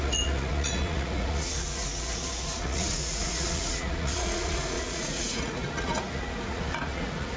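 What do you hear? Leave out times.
Belt-driven wood lathe turning a wooden disc while a hand-held hooked cutting tool scrapes into the spinning wood, a rasping scrape that swells and eases in strokes over the lathe's steady low hum.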